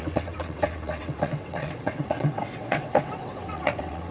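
Irregular light clicks and taps of bowls, a spoon and a plastic tub being handled while making a graham-cracker dessert. There are three sharper knocks, one just under three seconds in, one just after, and one near four seconds.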